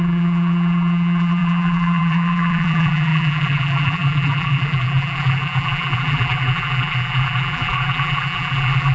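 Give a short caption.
Suzuki GSR600's inline-four engine heard from an onboard camera while riding at highway speed, under steady wind and road noise.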